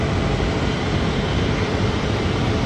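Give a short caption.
Airbus Beluga XL's Rolls-Royce Trent 700 turbofans running at low power as the aircraft rolls on the ground: a steady jet roar with a faint whine over a deep rumble.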